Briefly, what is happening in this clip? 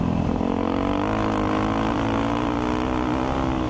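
Yamaha WR450F single-cylinder four-stroke dirt bike engine under way, heard from the rider's seat. Its pitch rises and falls again and again as the throttle is worked through the gears.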